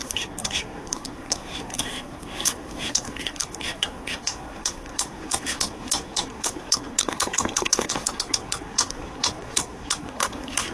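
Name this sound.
toast crunching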